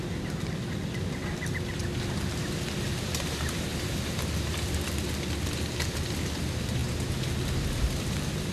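Soft crackling and rustling in dry leaves over a steady low rumble, with a few faint high chirps about one and a half seconds in.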